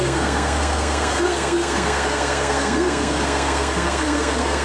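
Diesel generator engine of a JR Central HC85-series hybrid train idling as the train stands at the platform: a steady low hum.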